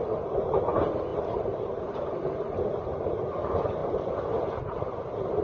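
Sea water sloshing and lapping around a camera held at the waterline, a steady muffled wash with a couple of brief splashier peaks.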